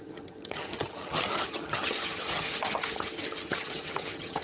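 Bubble-lined padded mailer crinkling and crackling as hands rummage inside it and pull out a plastic jar: irregular crackles, with a sharp click about a second in and denser crinkling after it.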